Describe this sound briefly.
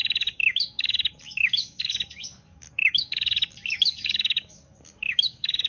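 Female prenjak singing.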